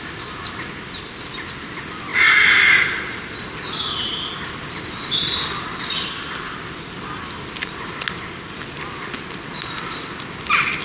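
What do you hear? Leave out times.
Woodland birdsong: several small birds singing and calling, with short chirps and trills scattered throughout over a soft outdoor hiss.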